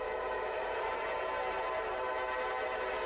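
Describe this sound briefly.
Norfolk Southern freight locomotive's multi-note air horn: a blast that fades out, a shorter blast.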